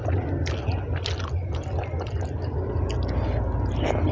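Eating rice and mutton curry by hand: fingers squish and knead the rice and curry on a steel plate, then a handful goes into the mouth near the end, with wet clicking mouth and chewing sounds. A steady low hum runs underneath.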